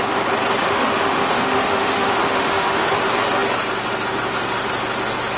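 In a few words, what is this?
diesel railcar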